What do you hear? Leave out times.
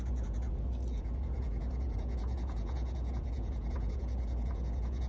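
Caran d'Ache Luminance wax-based coloured pencils rubbing back and forth on paper as colour swatches are filled in, a steady scratchy shading sound over a constant low hum.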